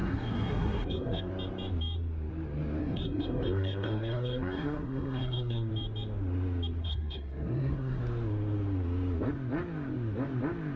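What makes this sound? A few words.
motorcycle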